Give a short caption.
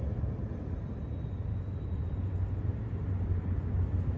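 The Lobo Marinho passenger ferry's engines running while it berths.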